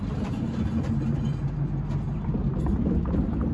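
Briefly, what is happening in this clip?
Road vehicle engines and traffic passing over the crossing.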